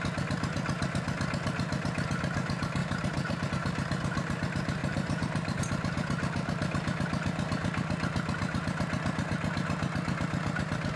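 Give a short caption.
Single-cylinder ZT 155 diesel engine of a two-wheel walking tractor running steadily under load with an even, rapid firing beat, working in paddy mud.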